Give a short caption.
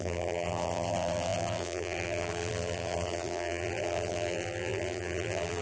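Stihl 070 chainsaw running under load while ripping a log.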